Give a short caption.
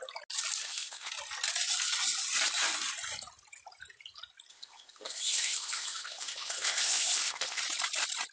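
Water splashing and gravel washing as scoops of pay dirt are poured into a small gold sluice box set in a shallow creek.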